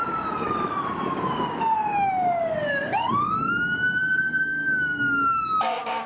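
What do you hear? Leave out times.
Fire truck's Federal Q mechanical siren winding up and coasting down over and over, each wail rising quickly and falling slowly.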